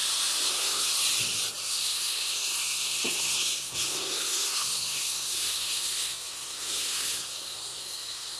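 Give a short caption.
Hose-end sprayer with its mixing dial set to B, spraying a steady hiss of water and diluted coil cleaner onto a heat pump's outdoor coil.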